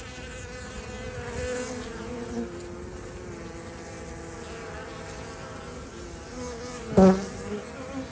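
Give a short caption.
Steady hum of a honey bee swarm clustered on the ground as the bees begin marching into a hive box.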